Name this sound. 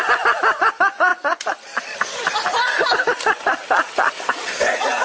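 laughter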